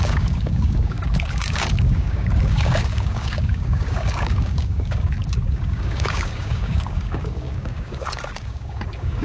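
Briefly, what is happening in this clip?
Low wind rumble on the microphone over open sea.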